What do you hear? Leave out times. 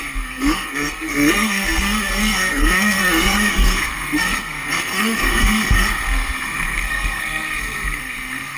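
Kawasaki 85cc two-stroke motocross bike engine at race pace, revving up and dropping back again and again as the throttle is worked through the gears. Wind buffets the helmet-mounted microphone, and low knocks come through from the track bumps.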